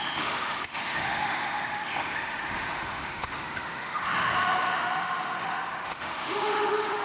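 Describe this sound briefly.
Badminton rally: rackets striking the shuttlecock in sharp, irregularly spaced smacks, with the hall's echo behind them.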